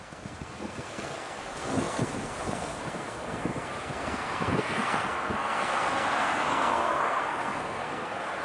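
Twin Garrett TPE331 turboprop engines of a Fairchild Metroliner III running as it taxis onto the runway: a steady rushing noise that builds, with a higher band coming up in the second half. Wind buffets the microphone, with gusts about two and five seconds in.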